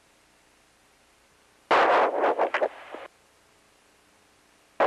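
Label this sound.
radio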